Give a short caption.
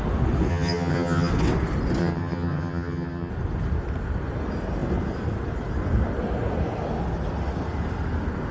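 Steady road traffic noise with a low vehicle engine rumble.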